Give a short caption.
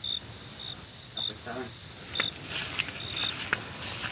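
Evening insect chorus.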